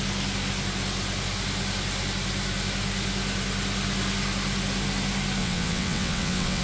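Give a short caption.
Rotary floor buffer running steadily, its motor humming while the black stripping pad scrubs unglazed tile wet with acid cleaner.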